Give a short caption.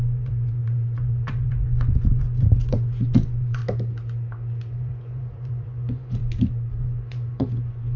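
Small screws being backed out of a Daiwa Sealine SL250H reel's side plate with a mini screwdriver and set down: many light metal clicks and ticks.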